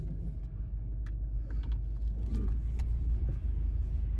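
Car heard from inside the cabin: a steady low rumble from the running car, with a few light clicks and knocks.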